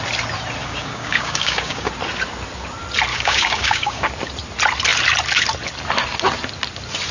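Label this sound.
water splashing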